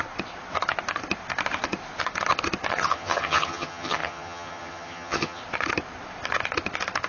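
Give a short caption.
Mechanical keyboard with XDA-profile keycaps being typed on. First come bursts of key presses that compare wine red and greywood switches.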